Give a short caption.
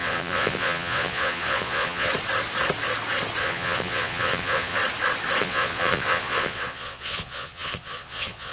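Bow drill at work: a wooden spindle grinding in a wooden fireboard with each quick back-and-forth stroke of the bow, in an even, steady rhythm.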